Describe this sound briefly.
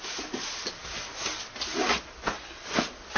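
Irregular sharp taps and knocks as hands work bread dough against the clay wall of a tandoor.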